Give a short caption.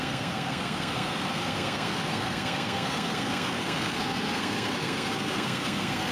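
Waterfall rushing through a rocky gorge.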